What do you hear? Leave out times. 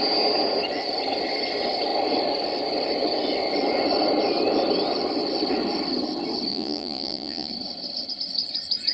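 Siemens Desiro VT642 diesel multiple unit running away into the distance.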